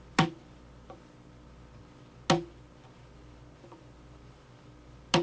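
Mallet striking a wood chisel held on the scribe line of a log, scoring the line for a square notch. There are three sharp knocks about two seconds apart, each with a brief ring.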